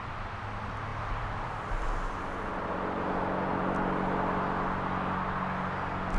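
Road traffic: a steady hiss of tyres and engines, with a vehicle's engine hum growing louder through the second half.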